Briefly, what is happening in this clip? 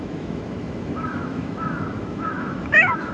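Black stray cat mewing: a string of about five short mews.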